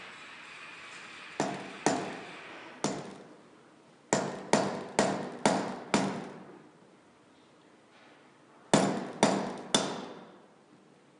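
Hammer blows on a handled seal driver, driving a new crankshaft oil seal into a two-stroke engine crankcase. About a dozen sharp taps, each with a short ring, come in three bursts: a few spaced taps, then five quick ones, then three more near the end. The blows are consistent and even all the way around as the seal goes in square.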